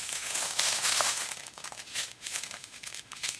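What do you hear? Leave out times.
Plastic crinkling as a strip of small zip bags of diamond-painting drills is handled and laid down. The crinkling comes in two spells.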